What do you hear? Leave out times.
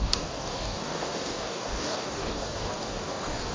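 Steady rush of flowing stream water, with a couple of faint clicks.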